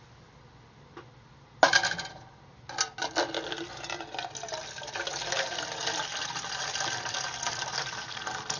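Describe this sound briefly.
A few sharp knocks.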